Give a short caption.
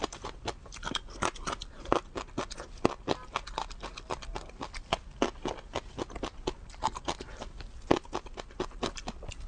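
Close-miked eating: crisp crunching bites and wet chewing of spicy food, including tiny striped melons, baby octopus and sauce-coated enoki mushrooms, with a quick, irregular run of clicks and crackles.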